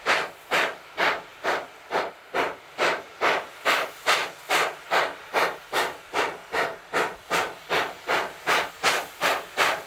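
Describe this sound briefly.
Class 25NC two-cylinder steam locomotive working hard under load.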